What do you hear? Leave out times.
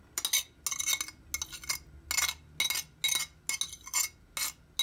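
A utensil clinking and scraping against a stainless-steel pan as corn kernels are stirred in it.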